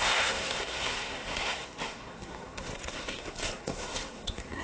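Dry fresh spinach leaves rustling and crinkling as they are tipped from a glass bowl into a hot skillet and pressed down by hand, loudest in the first two seconds, with a few light clicks after.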